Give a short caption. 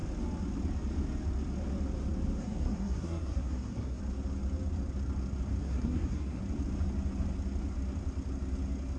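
Dacia Duster driving: a steady low engine and road rumble with no breaks.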